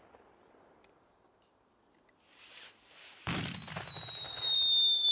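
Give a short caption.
Aerial fireworks.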